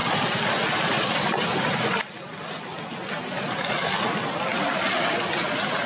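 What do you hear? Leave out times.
Macaques rustling through dry leaf litter and a plastic bag, irregular rustles over a steady outdoor hiss.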